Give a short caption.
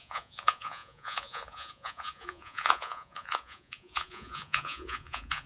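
Small scissors snipping around the cut edge of a thin plastic bottle.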